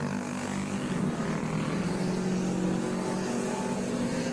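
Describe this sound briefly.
A pack of racing motorcycles passing one after another at speed, the engine note rising and falling as each bike goes by.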